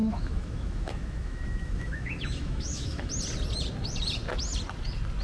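A drawn-out, slowly falling vocal "ー" ends under half a second in; then, from about two seconds in, a bird chirps in a quick run of short, high, arched notes, with a few faint clicks.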